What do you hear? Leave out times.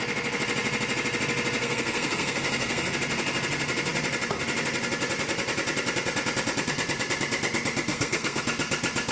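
Hydraulic press pump running loudly and steadily with a fast, even pulse and a steady whine as the ram presses down.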